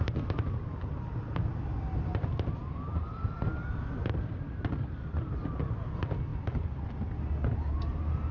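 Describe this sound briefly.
Aerial fireworks going off.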